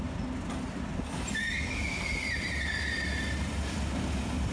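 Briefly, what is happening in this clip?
A train of coaches with a Class 37 diesel locomotive passing slowly on a curve: a steady low engine drone and rumble of wheels, with knocks from wheels over rail joints.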